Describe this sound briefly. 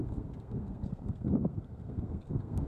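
Wind buffeting the camera microphone: an uneven low rumble with irregular soft thuds.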